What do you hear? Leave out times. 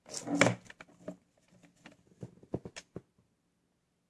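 Hands handling a paper card and a plastic VHS cassette on a table.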